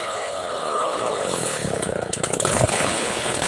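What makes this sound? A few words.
chainsaw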